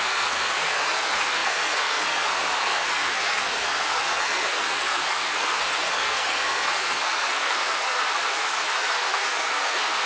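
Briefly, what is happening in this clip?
Steady rush of a waterfall sheeting down a wet rock slab: a continuous, even water noise.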